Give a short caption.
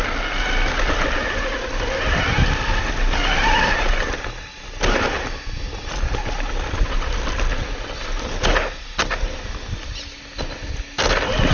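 Upgraded electric motor of a Himoto RC car whining, its pitch rising and falling with the throttle over a low rumble, for most of the first two-thirds.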